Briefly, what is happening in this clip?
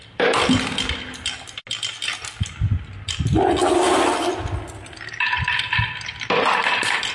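Glass marbles rolling and clattering along a wooden marble run, clicking against one another as they circle a wooden spiral track and roll down a grooved wooden slope.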